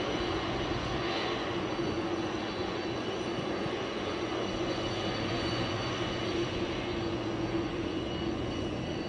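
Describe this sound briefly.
Boeing 747-400F freighter's four turbofan engines running at taxi power.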